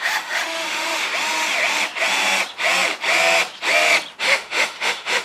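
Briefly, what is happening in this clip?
Cordless drill boring upward through the wooden keel and floors of a plywood boat to make the keel bolt holes, running in quick pulses with the pitch rising and falling as the bit bites into the timber.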